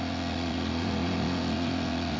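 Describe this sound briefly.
A-iPower SUA2000i inverter generator's engine.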